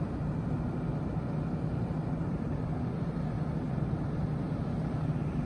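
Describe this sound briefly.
Fire trucks' diesel engines running steadily: a loud, even, low drone.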